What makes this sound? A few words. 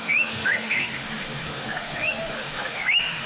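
animal calls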